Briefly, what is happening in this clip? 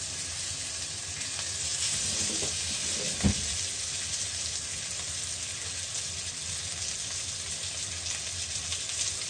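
Thick slices of meat sizzling steadily in hot oil in a cast iron skillet, with a couple of light knocks.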